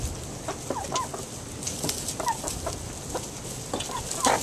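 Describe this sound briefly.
A flock of Barred Rock hens clucking and calling, many short overlapping clucks with sharp clicks mixed in.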